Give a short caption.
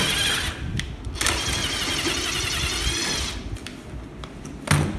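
Cordless impact drill driving a thread-cutting tap into a hole to cut an M6 thread.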